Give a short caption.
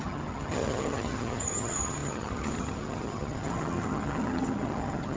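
Road traffic running steadily.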